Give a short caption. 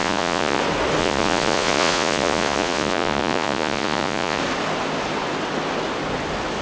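Rough surf and breaking waves churning through an inlet, with wind on the microphone, a few louder surges of crashing water and a faint steady low hum underneath.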